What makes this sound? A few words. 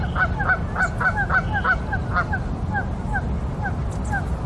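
bird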